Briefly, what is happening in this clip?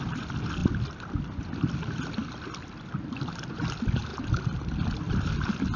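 Water splashing and lapping around a homemade pedal-driven kayak under way, its side paddle blades worked by a foot crank, with wind buffeting the microphone.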